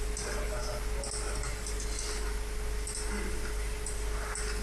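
Irregular clicks of a computer mouse and keyboard, about half a dozen in a few seconds, over a steady low electrical hum.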